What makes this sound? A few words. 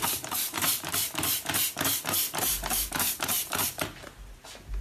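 spray bottle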